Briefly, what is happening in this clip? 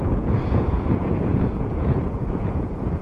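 Wind buffeting the microphone: a steady, uneven low rumble.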